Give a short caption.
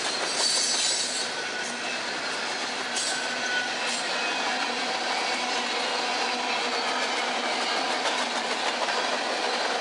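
Long freight train of hopper cars, flatcars and boxcars rolling past close by.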